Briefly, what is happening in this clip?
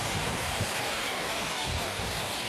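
Steady, loud rushing noise of a vehicle travelling at highway speed, wind and road roar heard from inside the moving vehicle.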